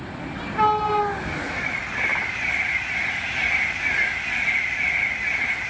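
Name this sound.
train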